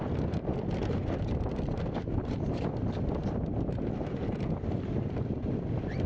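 Steady, loud wind rumble buffeting the microphone of a phone on a moving motorcycle, mixed with the bike's road noise.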